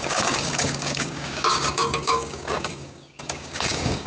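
Irregular metallic clinks and knocks of steel plate armor and a titanium buckler being handled and set down on a wooden table, with a few louder knocks among lighter taps.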